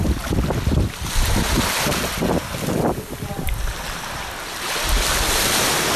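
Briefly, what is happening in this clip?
Gentle surf washing up over sand at the water's edge.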